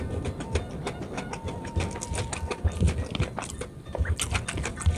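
Close-up eating sounds: crunchy, wet chewing with many short clicks as a person eats rice and raw vegetables (lalapan) by hand.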